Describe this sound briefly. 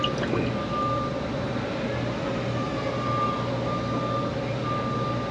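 A steady machine hum, with a high-pitched beep tone that sounds on and off in irregular stretches.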